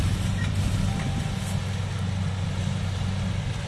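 Kubota DC-70 combine harvester's diesel engine running steadily as the machine cuts rice: a continuous low drone.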